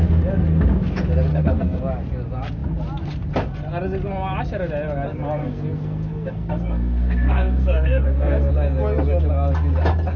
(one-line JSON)
{"title": "Unnamed Road, الدمازين،، Ad Damazin, Sudan - Drinking tea in ed-Damazin", "date": "1987-04-14 15:02:00", "description": "Drinking tea in ed-Damazin. Almost everywhere you can drink tea on the streets of Sudan. Black tea or, like here, kirkede (hibiscus), hot or cold. Healthy and delicious.", "latitude": "11.80", "longitude": "34.35", "altitude": "485", "timezone": "Africa/Khartoum"}